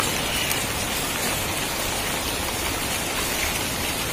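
Rain falling steadily: an even hiss.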